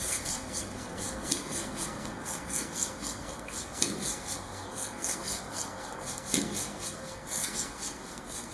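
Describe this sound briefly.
The servos of a Lynxmotion CH3-R hexapod robot are buzzing in quick, rhythmic pulses as it walks.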